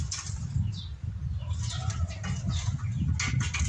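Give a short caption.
Hand pruning shears snipping bare, woody grapevine canes during winter pruning.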